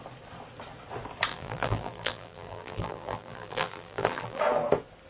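Big Shot die-cutting machine hand-cranked, a plate sandwich with a circle die rolling through its rollers, with a low rumble and scattered clicks and knocks.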